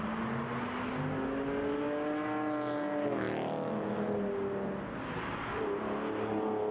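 A car engine revving hard as it accelerates, its note climbing steadily, breaking off about three seconds in, then climbing again.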